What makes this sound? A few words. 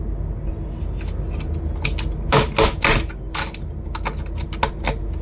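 computer keyboard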